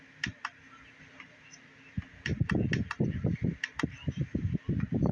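A few sharp, plastic-sounding clicks, like buttons pressed on a battery charger-tester. From about two and a half seconds in, the clicks continue over irregular rumbling handling noise.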